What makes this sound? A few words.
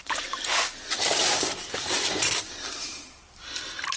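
groundbait mixing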